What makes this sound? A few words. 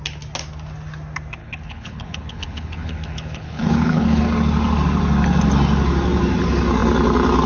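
vehicle engine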